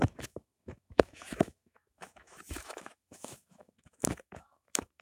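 Trophies being picked up and set down on a wooden desk: a series of irregular knocks and clunks with handling rustle between them, the strongest near the start.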